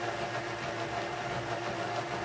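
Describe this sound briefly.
Thermomix blender running steadily at speed 9, its blade pureeing hot cooked vegetables into a smooth stock paste: a loud, even motor and blade whir that doesn't change.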